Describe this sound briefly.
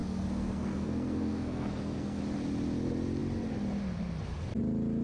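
ATV engine revving up and down as it drives through deep water on a flooded trail, with water splashing around the machine.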